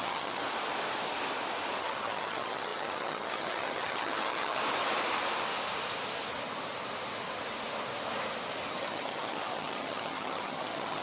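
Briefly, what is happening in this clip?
Heavy ocean surf breaking.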